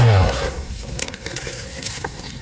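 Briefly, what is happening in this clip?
Onion plants being pulled up by hand from garden soil: rustling of leaves and crunching of earth.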